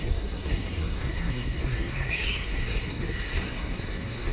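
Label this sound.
insects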